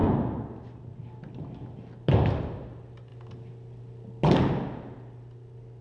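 Three loud, sudden strikes evenly spaced about two seconds apart, each ringing out and dying away in the gymnasium's echo.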